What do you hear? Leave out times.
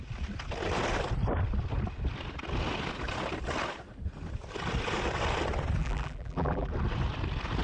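Skis carving turns down steep, firm snow.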